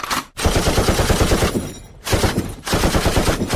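Automatic gunfire in three long bursts of rapid shots, the first beginning about half a second in and lasting about a second, after a few short shots at the start.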